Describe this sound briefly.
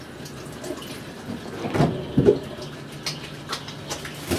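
Kitchen tap running into a sink, with knocks and clatters of kitchenware now and then.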